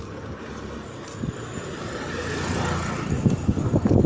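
A motor vehicle running in street traffic, its steady engine and road noise growing louder through the second half as it draws closer.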